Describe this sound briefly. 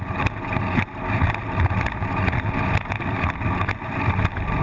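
Small outboard motor on a Cocktail Class wooden racing hull running flat out, a steady loud drone, with the hull knocking and slapping over the chop.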